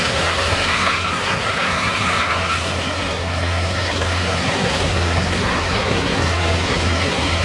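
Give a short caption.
Kobelco hydraulic excavator's diesel engine working under load, a steady low drone that pulses, under a dense mechanical noise.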